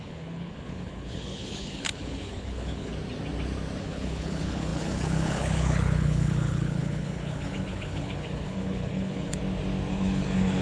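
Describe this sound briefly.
Motor vehicle engine passing on the road close by.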